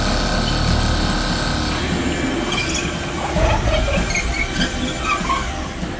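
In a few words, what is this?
drill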